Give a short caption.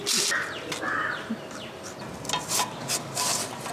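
Raw green plantain being pushed across a plastic mandoline slicer's blade.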